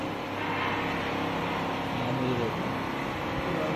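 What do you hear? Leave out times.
Richpeace computerized single-needle quilting machine running: a steady machine hum made of several held tones that shift in pitch and level in stretches as it works.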